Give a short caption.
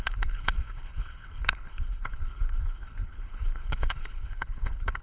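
Wind rumbling on an action camera's microphone during a mountain-bike descent of a rough dirt trail, with frequent sharp clicks and clatter from the bike over bumps.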